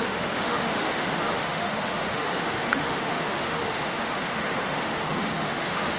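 Steady outdoor noise of wind and rippling lake water, with one short faint click about two and a half seconds in.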